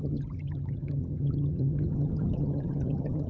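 Underwater ambience: a steady, low, muffled rush of water with faint scattered ticks and crackles.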